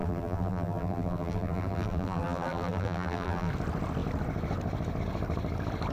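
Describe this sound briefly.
Boat engine running steadily: a low, even drone with a noisy wash above it.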